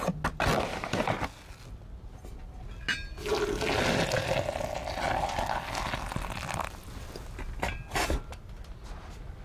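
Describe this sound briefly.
Coffee being made in a stainless steel French press: water poured in, grounds tipped from a foil bag, and several sharp metal clinks and knocks of the pot and its lid.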